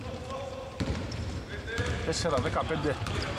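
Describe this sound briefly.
A basketball being dribbled on a hardwood court, with high sneaker squeaks and players' voices, in a large, near-empty arena.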